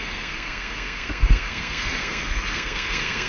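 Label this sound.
wind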